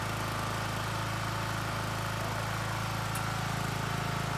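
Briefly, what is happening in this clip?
Old Craftsman riding lawn mower's small engine running steadily.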